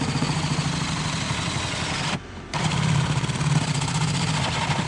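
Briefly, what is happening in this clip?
Cordless drill with a hole saw cutting the inlet hole through the wall of a sewer basin: a few short trigger bursts.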